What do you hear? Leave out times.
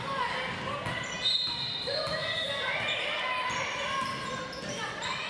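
A basketball bouncing on a hardwood gym floor during play, with players' and spectators' voices echoing in a large gym. A referee's whistle blows three short, sharp blasts.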